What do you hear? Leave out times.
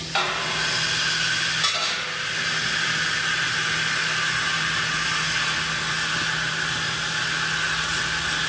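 Steady machinery noise of a steel fabrication shop: a continuous hiss over a constant low hum, dropping away briefly a few times.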